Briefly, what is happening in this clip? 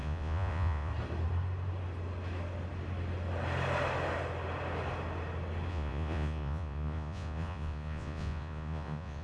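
KiHa 126 series diesel railcar running at speed, heard from inside the car: a steady low engine drone under wheel and rail noise.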